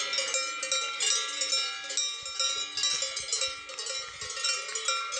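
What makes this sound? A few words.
cowbell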